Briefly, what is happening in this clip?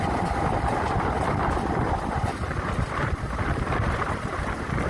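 A self-loading concrete mixer's engine running steadily while its drum discharges concrete down the chute. A steady whine comes and goes over it, with a few short knocks.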